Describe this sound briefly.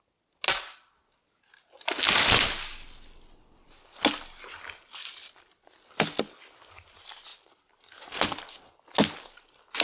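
Hand saw cutting firewood.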